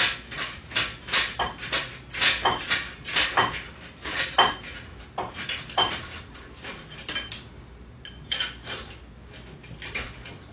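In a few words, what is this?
floor jack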